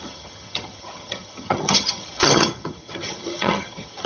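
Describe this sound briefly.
Irregular clicks, knocks and rattles of PEX pipe and fittings being handled and fitted.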